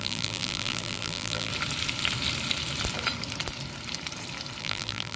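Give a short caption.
Sliced red onions frying in hot oil with mustard seeds in a stainless steel pot.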